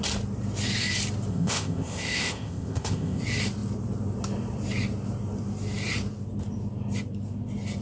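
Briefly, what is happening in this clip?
A small kitchen knife peeling the thick green skin off a matooke (green cooking banana).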